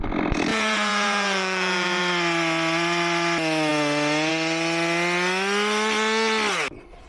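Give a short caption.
Stihl chainsaw mounted on a sawmill carriage, running at high revs while it rips lengthwise through a log, its pitch wavering slightly as the chain takes the load.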